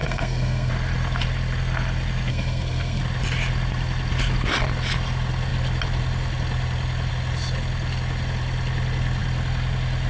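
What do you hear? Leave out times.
Cessna 172P's four-cylinder Lycoming engine idling after start, heard from inside the cockpit.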